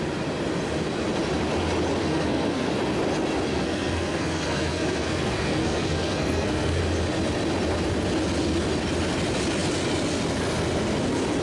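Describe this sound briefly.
A train rolling past at steady speed: the continuous noise of its cars and wheels running on the rails, unbroken for the whole half minute.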